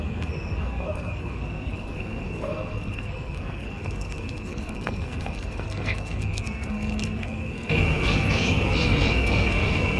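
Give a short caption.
Insects trilling steadily at a high pitch.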